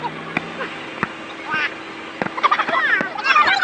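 A volleyball slapped by players' hands and forearms several times during a rally, each hit a sharp short smack. Players' laughter and excited calls build up in the second half.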